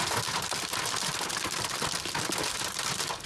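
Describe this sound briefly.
Heavy storm rain and hail pelting a car's roof and windshield, heard from inside the cabin as a dense, steady patter with many small sharp hits.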